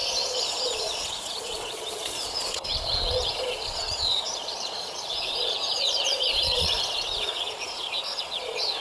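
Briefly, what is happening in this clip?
Spring dawn chorus of many small songbirds singing and twittering at once.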